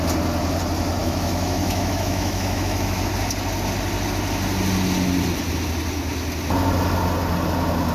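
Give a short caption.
Tractor-powered wheat thresher running steadily: the diesel tractor engine and the belt-driven threshing drum make a continuous machine hum. The sound shifts abruptly a few times.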